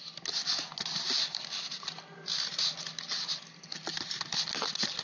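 Typing on a computer keyboard: a quick run of keystrokes with a short pause about one and a half seconds in, then more keystrokes.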